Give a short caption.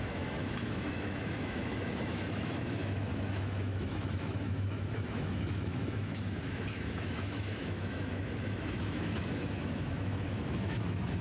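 FEC freight train of double-stack container well cars rolling past: a steady rumble of steel wheels on rail, with scattered clicks as the wheels pass over the rail joints.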